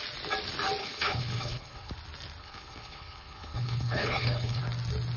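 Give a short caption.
Potato chunks and carrot slices sizzling in hot oil in a pan.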